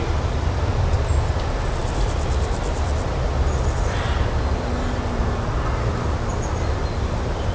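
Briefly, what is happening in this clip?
Outdoor nature ambience: insects trilling in short pulsed bursts high up.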